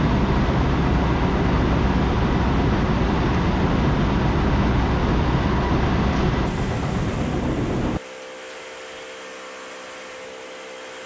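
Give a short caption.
Grain-unloading machinery running while a soybean bin is emptied: a loud, steady rumble.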